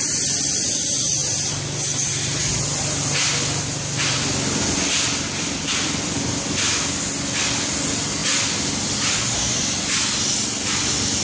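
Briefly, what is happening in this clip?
Spray gun spraying Permaseal elastomeric roof coating: a steady, loud hiss with faint regular pulses, running without a break.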